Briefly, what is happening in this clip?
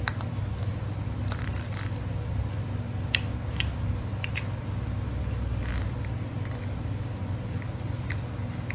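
Scattered small metallic clicks and taps from handling a Daiwa Freams KIX 2500 spinning reel as its spool is fitted back onto the shaft and the front drag knob is worked, over a low steady hum.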